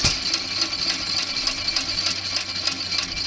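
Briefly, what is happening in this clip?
1917 Economy hit-and-miss stationary gas engine running.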